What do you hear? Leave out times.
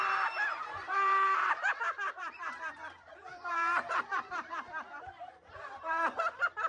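A group of people laughing and giggling.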